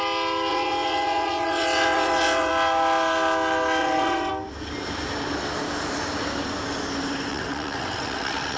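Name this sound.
freight train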